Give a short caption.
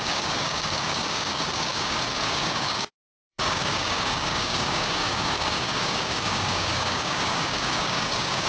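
Heavy rain pouring steadily onto a wet paved street and puddles, an even hiss.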